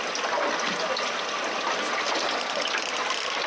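Small baitcasting reel wound steadily, retrieving a tai-rubber lure, over a steady hiss of wind and water, with a few faint ticks.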